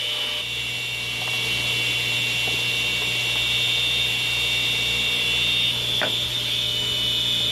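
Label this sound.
table saw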